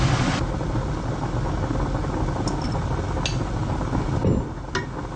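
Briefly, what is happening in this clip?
Chopped onion and tomato frying in a stainless steel pan, a steady sizzle with a few taps of a wooden spoon against the pan.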